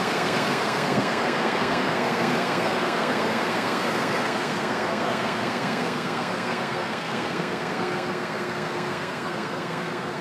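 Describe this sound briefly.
Rubber-tyred Montreal metro train approaching through the tunnel and pulling into the station.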